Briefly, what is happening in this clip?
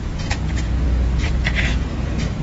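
Stiff glitter card paper handled and pressed between fingers: scattered faint rustles and small clicks over a low hum.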